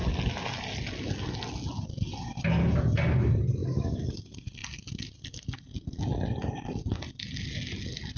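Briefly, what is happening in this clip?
Mustard seeds, urad dal, cumin, cashews and curry leaves sizzling and spluttering in hot oil in an iron kadai, stirred with a metal slotted spatula. After a short break, the hot tempering is scraped from the kadai onto cooked rice.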